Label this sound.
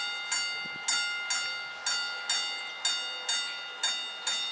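crossing bell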